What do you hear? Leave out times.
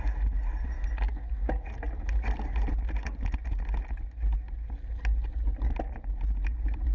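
Mountain bike ridden over dirt singletrack, heard from a bike-mounted camera. Steady wind buffeting on the microphone and tyre rumble over the dirt, with frequent sharp clicks and knocks as the bike rattles over bumps.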